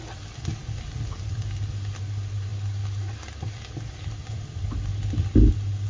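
Minced garlic sizzling in oil in a nonstick pan, stirred with a wooden spatula that scrapes and taps on the pan, over a steady low hum. One dull thump comes a little after five seconds in.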